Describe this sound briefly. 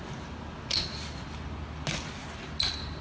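BMX bike street riding: tyres and pegs knocking onto ledges and hard landings on concrete, heard as a series of sharp clattering hits.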